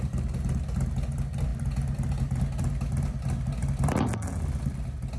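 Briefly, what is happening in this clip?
Harley-Davidson Road King's Milwaukee-Eight V-twin with a 468 Zippers cam, breathing through a D&D Billet Cat 2-into-1 exhaust with the Vortex baffle, idling steadily.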